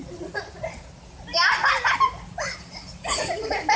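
Children's voices calling out and laughing while they play, with no clear words: two louder outbursts, one about one and a half seconds in and one near the end.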